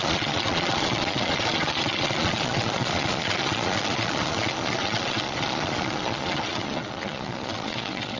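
The Sulzer straight-eight diesel engine of a British Rail Class 33 locomotive working hard under load, heard from the train behind it. It is a steady, heavy engine note that fades out gradually over the second half.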